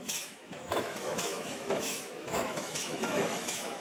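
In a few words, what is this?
forging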